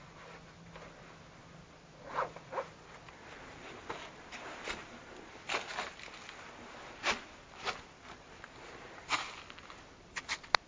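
Footsteps rustling in dry fallen leaves and loose earth, irregular steps about a second apart up a steep slope. Near the end there is a quick run of sharp clicks, the last one the loudest.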